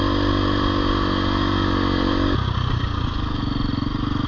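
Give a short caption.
Husqvarna FE 250 dirt bike's four-stroke single-cylinder engine running steadily while riding a trail.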